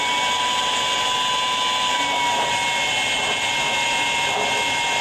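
Puhui T-862++ infrared BGA rework station running as its top heater reflows a MacBook Pro graphics chip: a steady whir and hiss with a high whine, and a couple of faint clicks near the end.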